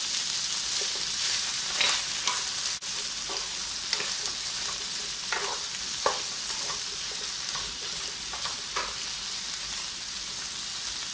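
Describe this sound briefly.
Bok choy stems sizzling in oil in a nonstick frying pan while a wooden spatula stirs them, scraping and tapping against the pan.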